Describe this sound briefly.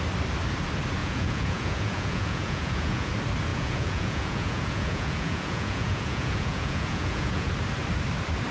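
Stream water rushing steadily over rocks, a loud even noise.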